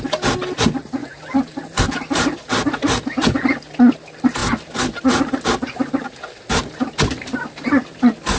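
Farm animals calling in short, low clucks or bleats, among many irregular sharp clicks or taps.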